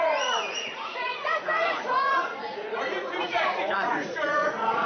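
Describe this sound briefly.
Several voices shouting and calling out over crowd chatter in a large hall, with loud, high-pitched, drawn-out yells.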